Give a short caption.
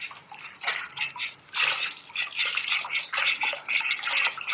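Domestic ducks splashing and dabbling in shallow muddy water, their bills rapidly slurping and clicking at the surface. It comes in busy bouts.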